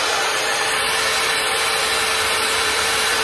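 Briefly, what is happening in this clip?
BaByliss hot air brush (dry-and-style air styler) running steadily: a constant rush of blown air with a steady motor hum.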